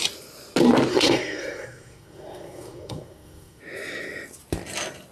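Knitted fabric and the cast-on comb being handled and pulled off a knitting machine's needle bed: scattered rustles and scrapes, with a sharp click about four and a half seconds in.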